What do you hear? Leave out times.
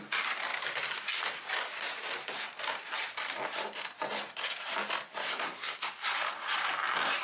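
Large paper rub-on transfer sheets crinkling and rustling as they are unrolled and handled.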